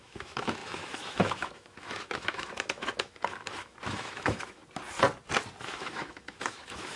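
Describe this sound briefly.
Cardboard and plastic doll packaging rustling and crinkling as it is cut and pulled apart with scissors, with many sharp snips and clicks.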